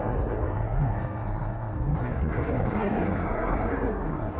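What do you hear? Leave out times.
Small ocean waves washing up on a sandy shore, with wind buffeting the microphone.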